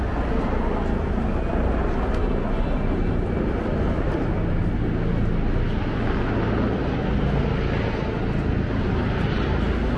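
Steady low rumble of engine noise in a city street soundscape.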